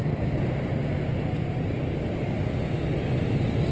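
Motorbike street traffic heard from a bicycle riding among it: a steady low rumble with no single vehicle standing out.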